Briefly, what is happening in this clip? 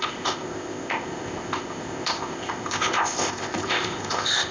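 Steel spoon stirring a wet mix of chopped mutton and beaten egg in a small bowl.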